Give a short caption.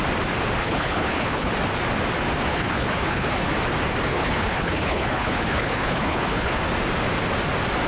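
Shallow rocky stream rushing over rocks in small rapids: a steady, even rush of water that does not change.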